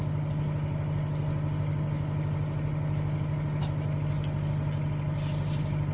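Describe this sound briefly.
Boat engine idling, a steady low hum that does not change.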